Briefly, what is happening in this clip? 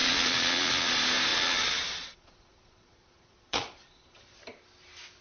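Table saw cutting wood in two runs.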